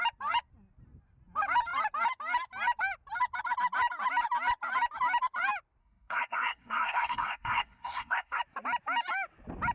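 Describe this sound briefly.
A large flock of geese calling as it flies over: a dense chorus of many overlapping honks.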